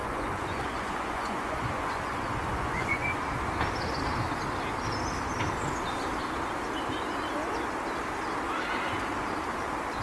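Steady outdoor wind rumble on the microphone, with faint high chirps now and then.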